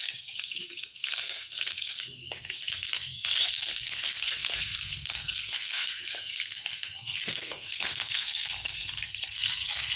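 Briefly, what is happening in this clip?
Plastic snack-cake wrappers crinkling and crackling in irregular bursts as monkeys grip and bite at them, failing to tear them open. A steady high-pitched whine runs underneath throughout.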